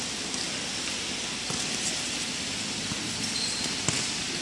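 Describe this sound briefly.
Futsal ball being kicked and bouncing on an indoor court: a handful of sharp knocks over a steady din of players' feet and hall noise.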